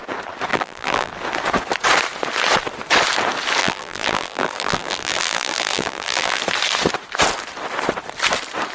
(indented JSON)
{
  "title": "Largu, walking on the straws and garbage. - Largu, walking on the straw and garbage.",
  "latitude": "44.98",
  "longitude": "27.14",
  "altitude": "42",
  "timezone": "GMT+1"
}